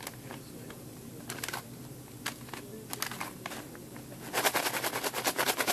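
Paper bags of Smarties being handled, with crinkles and scattered clicks. About four and a half seconds in comes a burst of rapid rattling, lasting about a second and a half, as a bag is shaken and the candy-coated chocolates inside knock together.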